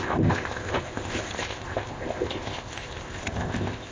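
Water splashing and trickling as a nylon gill net is paid out over the side of a small wooden boat, with scattered light knocks.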